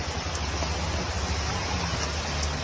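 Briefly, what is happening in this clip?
Steady rain falling on wet gravel and dirt, as an even hiss, with a low rumble underneath.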